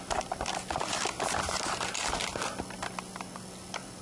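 A quick, irregular run of light clicks and taps, dense for the first two and a half seconds, then thinning to a few scattered ticks.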